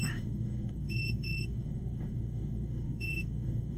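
Handheld Vident iEasy310 OBD2 code reader giving short high beeps as its buttons are pressed to step through the menus, about five beeps in all, two of them close together just after a second in. Under the beeps runs a low, steady hum of the car's engine idling.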